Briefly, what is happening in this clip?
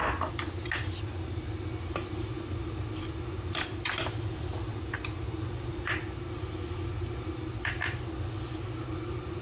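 Bowls being handled and set down on a stone countertop: scattered sharp clicks and knocks.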